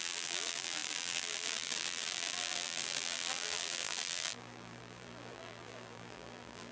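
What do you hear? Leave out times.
Tteokgalbi (minced-meat patties) sizzling as they fry in oil on a flat-top griddle.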